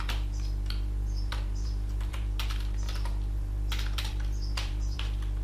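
Computer keyboard typing: irregular keystroke clicks in short runs, over a steady low hum.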